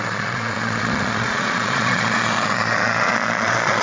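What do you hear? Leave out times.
A 4x4 jeep driving through a shallow river, its engine running steadily while its tyres splash through the water.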